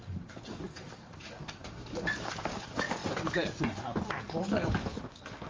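Indistinct voices and short vocal sounds with scattered clicks and knocks.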